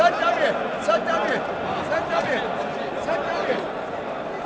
Sharjah - United Arab Emirates - Fish Auction
Every day at 5pm, the fish merchants display their catches in a circular space in the entrance of Souq Al Jubail. This recording is walking amongst the merchants as they shouted out their prices.
5 August 2016